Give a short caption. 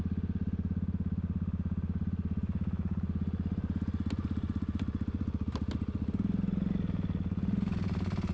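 Quad bike (ATV) engine running as the quad rides along.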